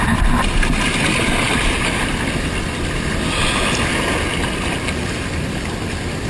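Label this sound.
waves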